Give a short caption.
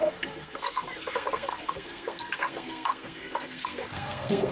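Wooden spatula stirring and scraping chicken pieces around a stainless steel wok, with irregular clicks and knocks against the pan.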